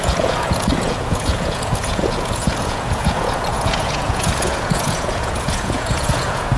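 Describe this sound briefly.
Hoofbeats of a horse loping on soft arena dirt.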